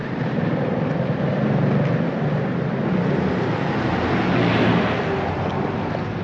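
City street traffic noise, a steady rush of passing cars that swells about four and a half seconds in as a vehicle goes by.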